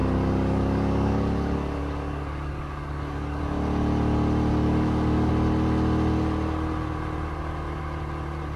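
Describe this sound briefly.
Royal Enfield Interceptor 650's parallel-twin engine, fitted with aftermarket exhausts, under way. Its note rises as the rider opens the throttle out of the bends and drops as he eases off, several times over.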